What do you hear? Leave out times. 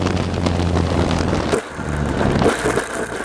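Onboard sound of a radio-controlled T-28 model plane: its motor and propeller run at a steady high pitch.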